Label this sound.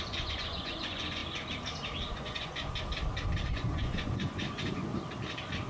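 heron chick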